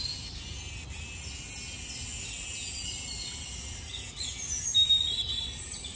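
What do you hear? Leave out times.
Birds chirping in short calls, scattered over a faint steady background hiss.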